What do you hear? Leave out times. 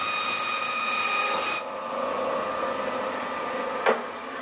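Bandsaw running with a steady whine.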